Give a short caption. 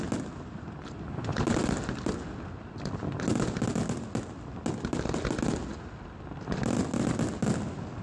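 Fireworks display.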